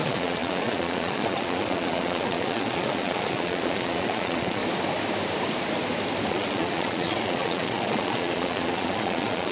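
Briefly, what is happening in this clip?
Steady rushing and trickling of a small, shallow rocky stream, running evenly throughout.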